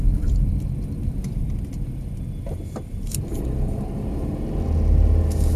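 Low, steady rumble of a car's engine and tyres heard from inside the cabin while driving, with a few faint clicks or rattles. The rumble grows louder near the end.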